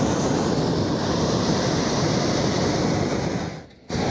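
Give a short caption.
Hot-air balloon's propane burner firing.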